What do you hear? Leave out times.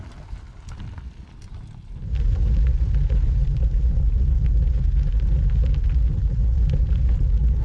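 Gravel bike riding over a gravel track: a dense low rumble of tyres on gravel and wind on the action-camera mic.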